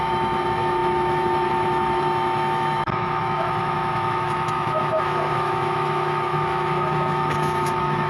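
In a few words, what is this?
lathe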